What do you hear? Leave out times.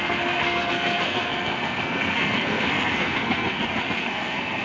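Electric locomotive's horn sounding a long, loud blast of several tones as an express train approaches at speed.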